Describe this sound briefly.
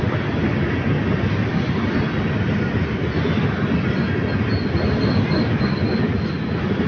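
Freight train of covered hopper cars rolling past at close range: a loud, steady rumble of steel wheels on rail.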